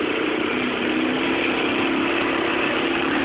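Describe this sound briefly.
ATV (four-wheeler) engine running, its pitch wavering up and down with the throttle.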